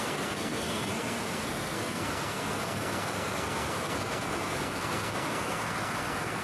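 Steady, even rushing background noise of an open-air bus yard, with no distinct events.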